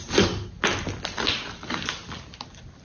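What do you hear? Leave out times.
Glossy slime with clay mixed in being squeezed and stretched by hand.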